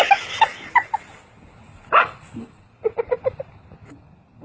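A dog barking and yipping in short bursts, with a quick run of about six yips about three seconds in.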